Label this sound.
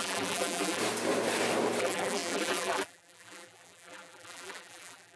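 fabric rustling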